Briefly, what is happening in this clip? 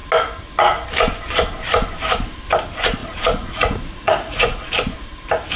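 Kitchen knife slicing a green bell pepper on a wooden cutting board.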